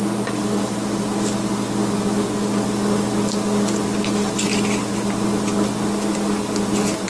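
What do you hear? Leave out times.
A steady low hum.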